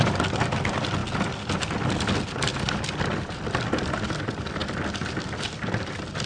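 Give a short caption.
Fire burning in a steel burn barrel.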